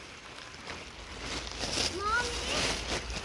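Fabric canopy cover of a pop-up gazebo rustling as it is pulled over the metal frame, growing louder about halfway in. A faint voice can be heard behind it.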